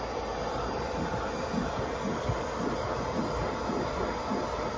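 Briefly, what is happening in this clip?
Carpet extractor running steadily with a faint motor whine, its hand tool drawn back and forth over carpet in repeated scraping strokes.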